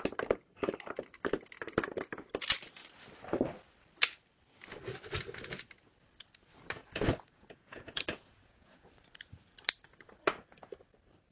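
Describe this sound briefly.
Square-bit screwdriver backing out the rear housing screws of a KitchenAid tilt-head stand mixer: faint, scattered clicks, ticks and short scrapes of the bit and screws.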